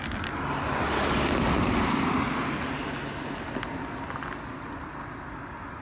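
A road vehicle driving past: its noise swells to a peak about one and a half seconds in, then fades away.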